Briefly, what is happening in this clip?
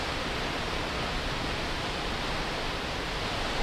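Steady hiss of wind and sea surf, with a low, unsteady rumble of wind on the microphone.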